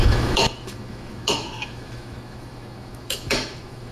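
Knife and fork scraping on a plate as food is cut, ending in a sharp clink about half a second in. Then a few light clinks of cutlery on the plate, the last two close together near the end.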